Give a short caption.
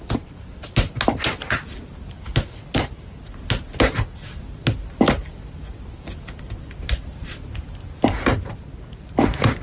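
Irregular light clicks and taps of a pointed craft tool and fingertips on card stock, picking and peeling the backing off foam adhesive dots stuck to the back of a paper cutout.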